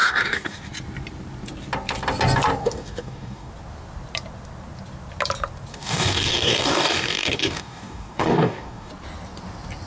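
Kitchen handling sounds while lunch is made: a few sharp clicks and knocks, with a longer scraping, rustling stretch about five and a half seconds in.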